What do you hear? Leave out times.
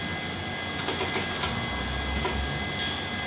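A few scattered computer keyboard key presses over the steady whir and hum of an opened-up Compaq Deskpro 6400 desktop PC running, its fan and hard drive spinning.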